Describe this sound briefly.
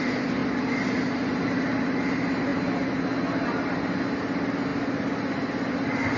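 Steady mechanical hum of heavy machinery running, with a constant low drone and an even whirring noise over it.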